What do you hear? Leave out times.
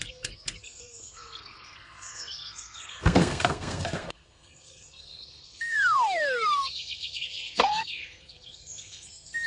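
Birdsong: high chirps and falling whistled calls, two of them sliding down in pitch.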